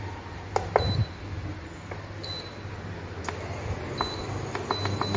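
Portable induction hob humming steadily under a stainless steel frying pan of hot sausage juices. There are two sharp clinks about half a second in, and in the second half a run of quick light ticks, about six a second.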